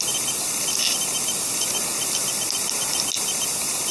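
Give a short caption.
Small plastic model-kit parts handled by hand.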